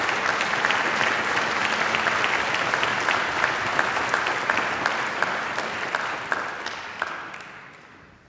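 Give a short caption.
Audience applauding.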